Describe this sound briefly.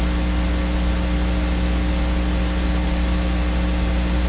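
Steady low electrical hum with a faint hiss, unchanging throughout: mains hum picked up in the recording. No clicks of the knife being handled stand out.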